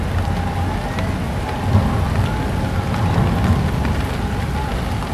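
Steady rain falling on wet pavement and water, with scattered drop ticks over a low rumble.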